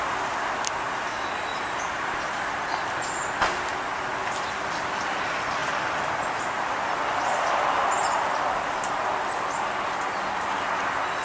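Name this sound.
traffic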